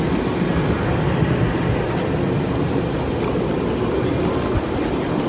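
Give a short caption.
A train running past on the platform track: a steady rumble of the train going by.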